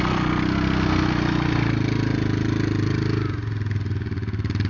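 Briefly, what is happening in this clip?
Single-cylinder utility ATV engine running steadily as the quad is ridden through brush.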